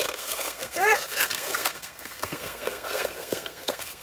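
Glossy plastic film on a rolled diamond painting canvas rustling and crinkling as the canvas is unrolled and handled, with small crackles throughout. A brief pitched sound that rises and falls comes about a second in.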